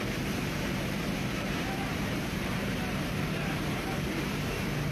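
Steady rushing hiss of fire hoses spraying water, over a low engine hum and the voices of a crowd.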